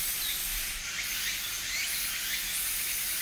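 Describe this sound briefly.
Steady high-pitched hiss of an insect chorus, pulsing quickly, with a few faint short bird notes.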